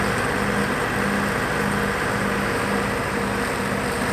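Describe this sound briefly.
Tractor-powered straw thresher and blower running steadily: the tractor's diesel engine drones under load as it turns the thresher through its belts and pulleys, with the blower fan hum mixed in.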